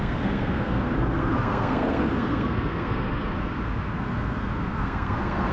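Steady rush of fast road traffic on a highway, with cars swelling past in passing whooshes.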